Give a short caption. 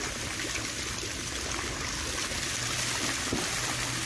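Water steadily trickling and pouring, an even hiss of running water with no clear breaks.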